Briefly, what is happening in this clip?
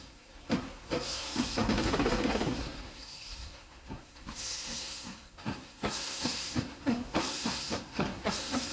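C2 class 0-8-0 narrow-gauge steam locomotive starting a coal train. First comes a hiss of steam.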